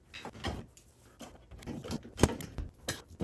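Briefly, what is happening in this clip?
An electrical box being worked into a wall opening and tightened in place: irregular clicks, knocks and scrapes of handling and fastening.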